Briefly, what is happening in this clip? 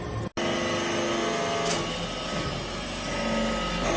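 Hydraulic metal-chip briquetting press at work: a steady drone from its hydraulic unit, with held tones that shift in pitch and an occasional metallic knock.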